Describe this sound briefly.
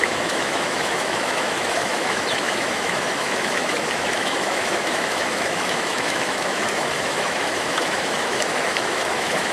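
Shallow, clear stream running steadily over a pebble bed, a continuous, even rush of rippling water.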